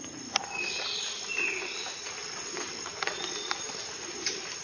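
Tropical forest insects keep up a steady high drone. Over it come two short, sharp high chirps, one near the start and one about halfway through, and a faint falling bird call about one and a half seconds in.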